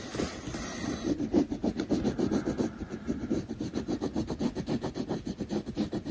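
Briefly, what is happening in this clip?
Graphite pencil scratching on a stack of paper in quick, repeated short strokes as a curved outline is sketched.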